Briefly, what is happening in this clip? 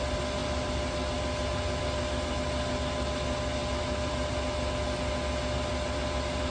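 Steady mechanical drone with a constant mid-pitched whine over an even hiss, as from running machinery or ventilation fans.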